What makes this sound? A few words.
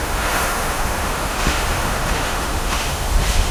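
water ambience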